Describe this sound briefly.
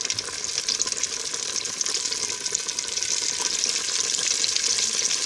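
Battered fish deep-frying in a pot of hot oil.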